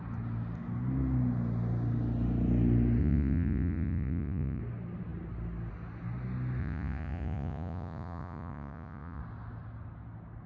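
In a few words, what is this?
vehicle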